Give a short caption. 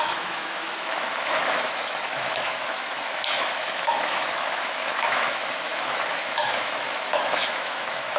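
Sliced onions and shishito peppers sizzling in a wok as they are stir-fried with a wooden spoon.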